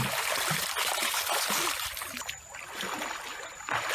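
Water splashing and sloshing as swimmers dive and kick in a shallow creek. The splashing drops away for a little over a second partway through, then picks up again near the end.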